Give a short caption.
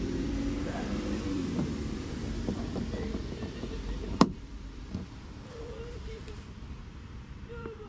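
A girl screaming and crying some way off, her voice wavering up and down.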